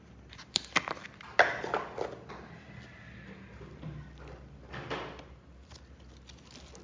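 Slime being squeezed and stretched by hand: a few sharp, sticky clicks and pops about a half to one and a half seconds in, then softer squelching.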